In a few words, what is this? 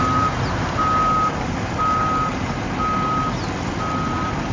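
truck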